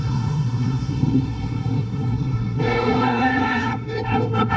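Diesel locomotive's multi-tone horn giving one long blast of about a second, then three short toots in quick succession, over the steady low running of the locomotive's engine.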